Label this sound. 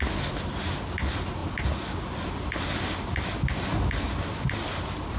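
phone keyboard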